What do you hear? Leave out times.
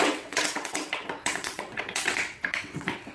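Golden retriever puppy chewing an empty plastic water bottle: the thin plastic crackles and crinkles in quick irregular bursts, with a couple of short pauses.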